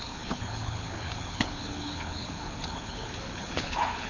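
Clay pot being lifted out of smouldering embers and ash: a few scattered sharp clicks and knocks over a quiet background.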